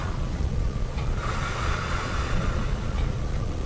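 A faint, slow inhale, a soft hiss that swells from about one and a half seconds in, over quiet room tone: a breath drawn in before starting a phrase on the piano.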